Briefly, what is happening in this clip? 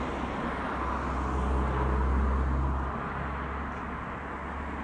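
Road traffic: cars passing one after another, swelling and fading.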